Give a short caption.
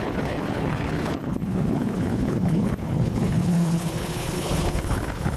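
DJI Phantom quadcopter's motors and propellers buzzing steadily close to the mounted camera, the pitch shifting several times. Wind buffets the microphone throughout.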